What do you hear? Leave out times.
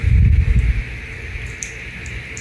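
Metal spoon stirring thick chicken rice porridge in a bowl, clinking against the bowl a few times.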